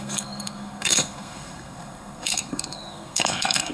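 Sharp metallic clinks and rattles of the pool heater's sheet-metal cover and parts being handled, about four separate clinks a second or so apart, the loudest about a second in.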